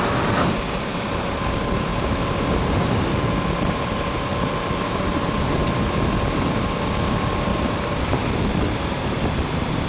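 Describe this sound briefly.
Motorcycle riding at road speed: wind rushing over the bike-mounted microphone with the engine running underneath, a few faint steady tones over the rush.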